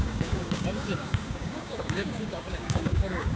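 A basketball being dribbled on an outdoor hard court: about six sharp bounces at a loose walking pace, with faint voices in the background.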